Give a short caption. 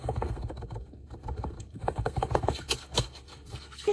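A kitten's paws and claws tapping and clicking rapidly on a cardboard box.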